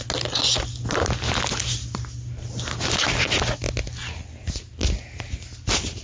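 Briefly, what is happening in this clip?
Crackling and crinkling as a new cable and its packaging are handled and unwrapped.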